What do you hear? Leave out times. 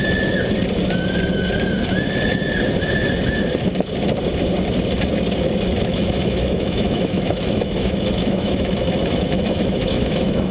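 Steam locomotive S 33-037, a 2-10-0 of the German class 52 type, running along the line, heard from beside its wheels: a steady loud rumble of wheels and running gear on the rails.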